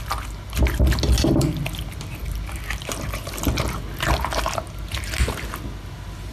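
Silicone spatula and hand mixing spice-coated raw chicken pieces in a glass bowl: faint, wet stirring sounds that come in irregular bursts, with a sharp click about five seconds in.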